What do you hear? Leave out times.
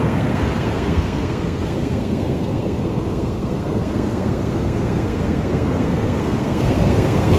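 Ocean surf breaking on a sandy beach.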